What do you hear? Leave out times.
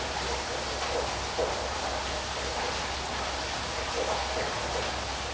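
Waterfall: a steady rush of falling, splashing water, with a low rumble underneath.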